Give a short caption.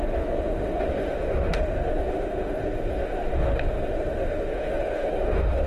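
Muffled underwater rushing and rumbling picked up by an action camera in its waterproof housing.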